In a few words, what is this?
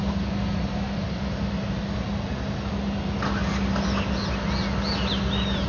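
jet engine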